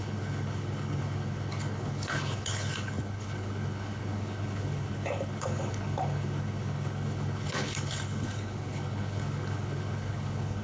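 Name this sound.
spoon and pot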